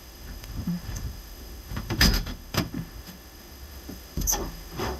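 A metal door latch being worked by hand, with about five clanks and knocks of the latch and door, the loudest about two seconds in. The door is locked and does not open.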